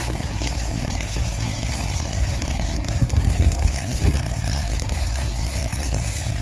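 A boat's outboard motor running steadily at low trolling speed, a low even rumble, with a few louder low knocks about halfway through.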